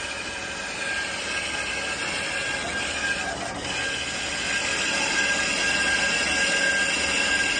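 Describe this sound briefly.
Kyungdong metal-cutting band saw running, its blade cutting through two high-pressure steel pipes under flowing coolant: a steady grinding hiss with a thin high whine, growing louder throughout.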